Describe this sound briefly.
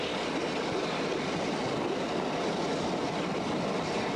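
Preserved Class 50 No. 50015 and Western D1041 diesel locomotives pulling the train away under power, heard from an open carriage window together with the running noise of the coaches.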